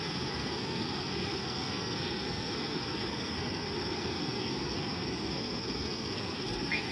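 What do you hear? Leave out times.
Steady, high-pitched insect drone over a low, even outdoor noise.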